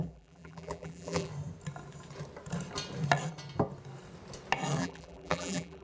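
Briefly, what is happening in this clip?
Sliced red cabbage sliding off a wooden cutting board into an empty stainless steel pot.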